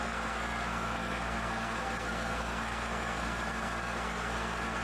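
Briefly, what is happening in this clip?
Truck-mounted core drilling rig's engine and hydraulics running steadily at a constant speed, an even, unchanging machine hum.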